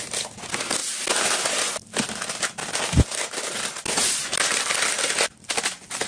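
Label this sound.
plastic wrap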